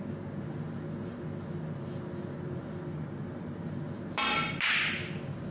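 A snooker shot: two sharp clacks about half a second apart as the cue strikes the white and the white hits a red, which is potted. A few lighter knocks follow near the end.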